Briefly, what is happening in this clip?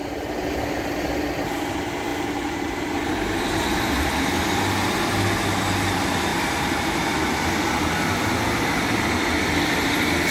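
GWR Class 150 Sprinter diesel multiple unit pulling into the platform, its diesel engines humming louder as it nears.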